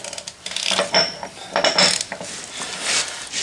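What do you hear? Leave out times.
Metal hand tools clinking and clicking at a front wheel hub: a socket on an extension being fitted onto the wheel bearing adjusting nut and turned back about a quarter turn to ease the bearing preload. Scattered sharp clicks, some with a brief metallic ring.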